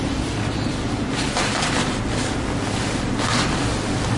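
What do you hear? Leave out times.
A person rolling over from face down to face up on a massage mat covered with a paper sheet: paper rustling and body shifting.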